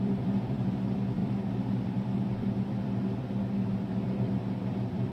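Steady low mechanical hum, like a running fan or appliance motor, with no change across the whole stretch.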